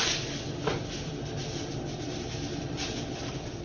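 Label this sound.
aluminium foil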